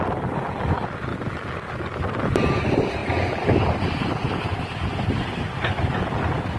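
Wind buffeting the microphone: a gusty, rumbling rush with no speech. There is a single sharp click about two and a half seconds in.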